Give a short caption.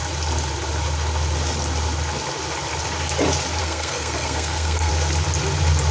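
Kebabs deep-frying in hot oil in an iron karahi.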